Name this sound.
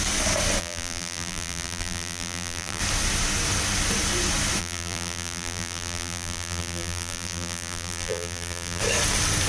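frying onions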